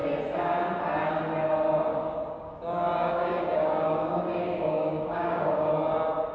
Bangkok, a ceremony in Wat Suthat
Bangkok, a ceremony in the Wat Suthat Temple.
Bangkok, Thailand, 8 April, ~11:00